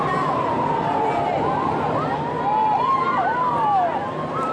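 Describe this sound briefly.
Large outdoor crowd murmuring, with scattered shouts and calls rising above the hubbub.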